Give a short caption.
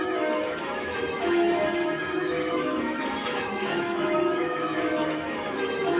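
Change ringing on Bristol Cathedral's ring of eight church bells (21 cwt tenor, tuned to E-flat), heard from the ringing chamber below. The bells strike one after another in continuous rows, each row stepping down in pitch.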